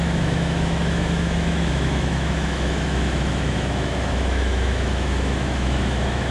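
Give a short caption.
Light aircraft's engine and propeller running steadily in flight: a constant drone with a deep low hum.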